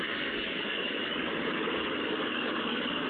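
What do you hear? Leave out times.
The Yukon's 6.5-litre diesel V8 working hard as it climbs a steep dirt hill.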